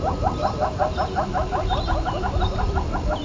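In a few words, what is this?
animal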